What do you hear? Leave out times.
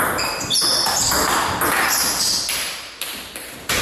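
Table tennis ball in a rally, struck by the paddles and bouncing on the table.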